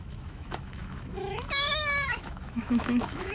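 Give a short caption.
Domestic cat meowing.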